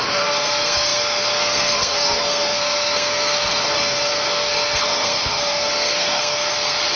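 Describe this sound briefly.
Bissell SpotClean Pro spot cleaner's suction motor running steadily, a steady whine over airy hiss, as its hand tool is pressed to fabric upholstery to extract.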